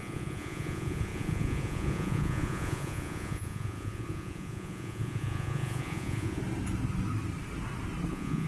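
Passing road traffic: vehicle engines running by in a steady low rumble whose pitch rises and falls as they pass.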